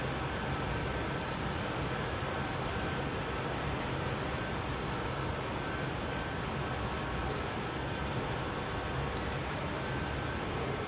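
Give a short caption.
Loud, steady roar of a glassblowing studio's gas-fired furnace and glory hole burners and ventilation fans, unbroken throughout, with a faint steady hum of tones mixed in.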